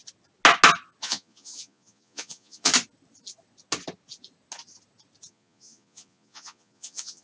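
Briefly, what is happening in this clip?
Hands handling trading cards and card boxes on a table: scattered light clicks, taps and rustles.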